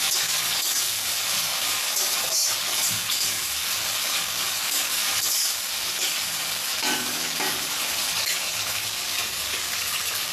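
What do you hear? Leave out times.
Onion and spices sizzling in mustard oil in a black kadai (Indian wok), stirred with a metal spatula that scrapes and clicks against the pan.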